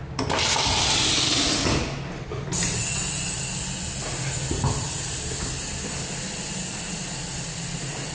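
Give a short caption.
Restroom faucet running water into a sink basin.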